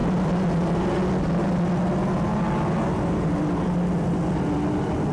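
A pack of small oval-track race cars running together at speed: a loud, steady blend of several engines, their pitches wavering slightly against each other.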